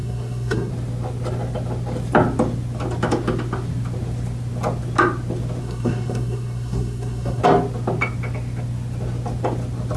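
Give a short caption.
Slotted solid-brass screws being turned by hand with a flat-blade screwdriver to fix a twist door bell to a door.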